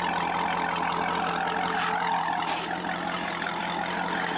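2007 Corvette Z06's 7.0-litre LS7 V8 idling steadily through a freshly installed Corsa Extreme axle-back exhaust and H-pipe, heard right at the quad tailpipes.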